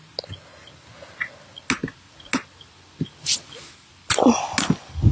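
Fingers tapping and clicking on a laptop: about six short separate clicks from about two seconds in, then a duller knock near the end.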